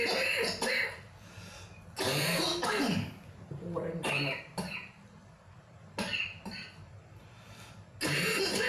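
Harsh coughing and hard throat clearing in several fits: loud ones at the start, about two seconds in and about eight seconds in, with shorter, weaker ones between. It comes from a man's chesty cough that has lasted over a month, while his throat and chest are pressed.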